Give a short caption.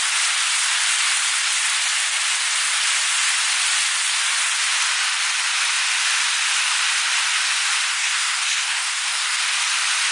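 River rapids rushing over rocks: a steady, even hiss of white water, with a few faint ticks over it.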